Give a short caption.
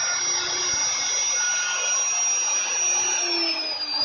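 Endico electric plunge router running at high speed, a steady high-pitched whine as its small bit cuts into wood.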